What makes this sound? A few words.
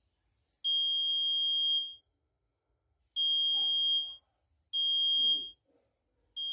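alarm buzzer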